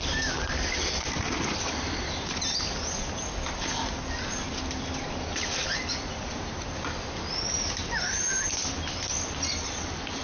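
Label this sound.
animal calls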